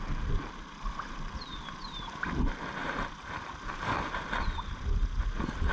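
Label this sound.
ambience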